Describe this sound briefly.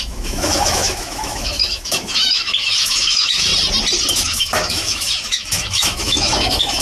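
A flock of zebra finches calling continuously, many short calls overlapping into a busy chatter, with occasional wing flutters.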